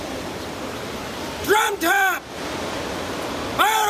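A man's voice shouting commands to a pipe band: two short calls about two seconds in and a longer one near the end, over a steady hiss of wind and crowd noise.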